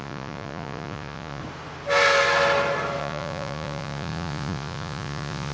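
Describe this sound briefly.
Coaster commuter train's F59PHI diesel locomotive sounding its Nathan K5LA chime horn as it approaches.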